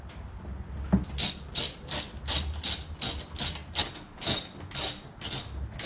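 Hand ratchet tightening a bolt on a motorcycle's fuel tank: a knock, then about fourteen short ratcheting bursts in a steady rhythm of roughly three a second.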